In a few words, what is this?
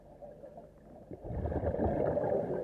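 bubbles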